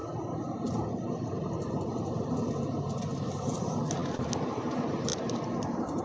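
Steady low rumbling noise with a few faint clicks.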